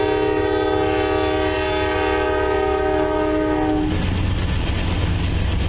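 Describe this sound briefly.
Norfolk Southern freight train passing close by.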